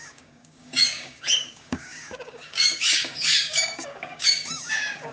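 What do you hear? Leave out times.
Alexandrine parakeet chick squeaking in short, irregular, high-pitched bouts while hatching from its cracked egg, over a steady low hum.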